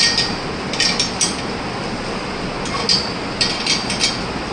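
Light metallic clinks and scrapes of a small hand tool turning a screw in a chrome-plated steel spring cot frame as it is tightened: short sharp clicks in a few clusters, about a second in and again about three to four seconds in.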